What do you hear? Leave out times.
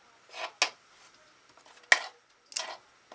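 Small hand-handling noises from working on a plastic toy drone with a super glue tube.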